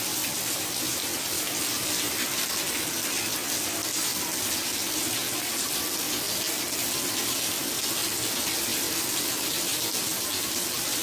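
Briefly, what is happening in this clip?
Heavy rain falling steadily, pattering and splashing into puddles on a tiled floor, with many close drop impacts.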